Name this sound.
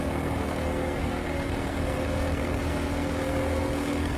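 motorcycle engine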